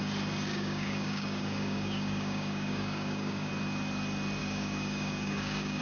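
Steady low electrical mains hum and faint hiss from the sound system, with a thin high tone above it. A brief soft click comes near the end.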